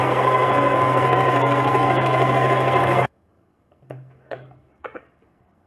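Elgin Genius Plus JX4035 domestic sewing machine running steadily at speed while sewing a decorative zigzag stitch, then stopping abruptly about three seconds in. A few faint taps follow.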